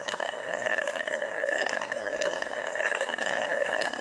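Bath faucet running full, water pouring steadily into the tub.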